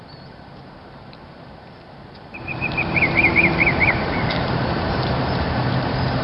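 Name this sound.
bird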